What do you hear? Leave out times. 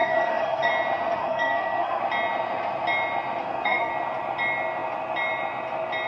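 Sound system of an MTH model BNSF diesel locomotive running.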